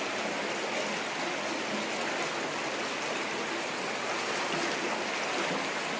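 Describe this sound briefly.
Water running steadily along the floor of a rock-cut tunnel, a continuous rushing that grows a little louder.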